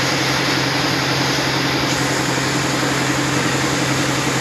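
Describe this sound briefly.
Band sawmill running and ripping a squared teak block, a steady loud rasp of the blade through the wood over a machine hum.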